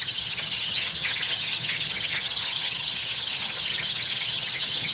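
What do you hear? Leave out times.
Beef seekh kababs deep-frying in hot oil in a wok.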